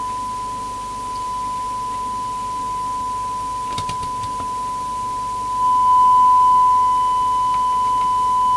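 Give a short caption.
Steady single-pitch test tone from an FM CB receiver's audio, the set demodulating a tone-modulated test signal while its SINAD sensitivity is measured.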